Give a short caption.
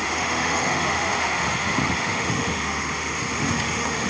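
Tata Hitachi crawler excavator's diesel engine running steadily under hydraulic load, with several loud crashes of broken rock as the bucket dumps into the steel body of a dump truck and digs into the rock pile.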